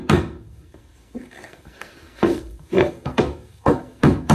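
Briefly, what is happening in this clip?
Hammer blows on a screwdriver set in the notch of a corroded bathtub drain flange, driving it round to loosen the drain.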